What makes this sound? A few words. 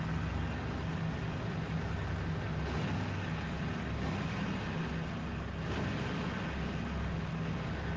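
motorcycle engine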